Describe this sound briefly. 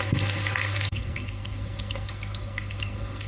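Small batter-coated shrimp fritters frying in a pan of hot oil, sizzling with scattered crackles and pops.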